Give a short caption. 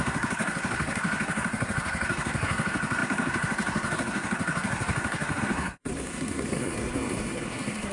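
Long-tail boat engine running steadily under way.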